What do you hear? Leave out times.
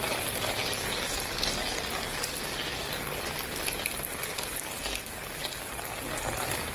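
Steady rain falling on a city street: a dense, even hiss with a fine crackle of drops.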